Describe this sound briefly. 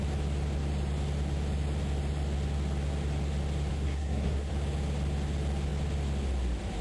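Cabin sound of a Cessna 152's four-cylinder Lycoming engine and propeller running under power, with a steady rush of airflow.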